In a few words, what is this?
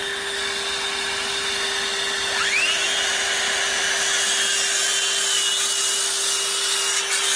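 circular saw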